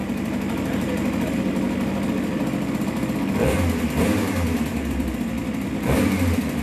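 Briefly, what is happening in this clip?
Simson Schwalbe moped's single-cylinder two-stroke engine running and blipped on the throttle several times, its intake noise clearly audible through a small open pod air filter fitted in place of the stock airbox.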